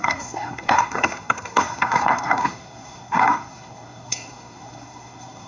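Spice jars clicking and knocking as they are handled and set down, a quick cluster of small hard clacks over the first three and a half seconds and one more soon after.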